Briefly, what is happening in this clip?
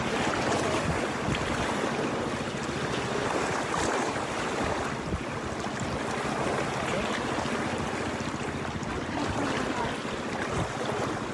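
Choppy lake waves washing and slapping against shoreline rocks, a steady wash of water with a few small splashes.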